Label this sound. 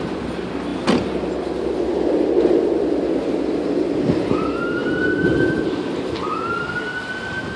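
train bell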